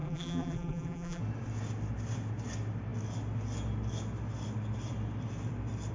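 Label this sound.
scrubbing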